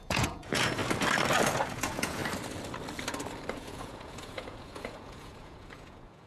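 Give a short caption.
A bicycle clattering to the ground: two sharp crashes.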